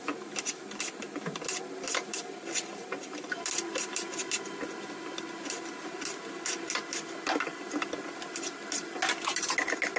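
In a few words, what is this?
kitchen utensils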